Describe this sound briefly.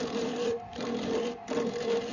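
Small wood lathe running with a steady motor whine while a hand-held turning tool scrapes and cuts a spinning wooden handle blank. The sound is broken by many brief gaps.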